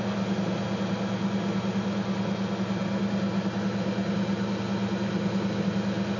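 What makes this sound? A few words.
washing machine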